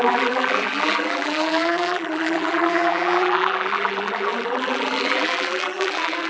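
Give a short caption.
Racing superbike engines revving hard as several bikes pass one after another, each climbing in pitch, dropping at a gear change and climbing again.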